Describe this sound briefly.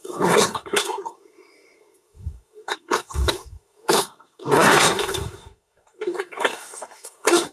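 1999 Tohatsu 3.5 hp outboard being pull-started by its recoil starter cord.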